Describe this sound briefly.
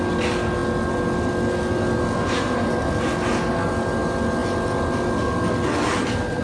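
Richpeace laser cutting machine running: a steady hum with a high whine.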